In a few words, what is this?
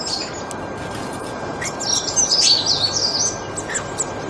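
songbird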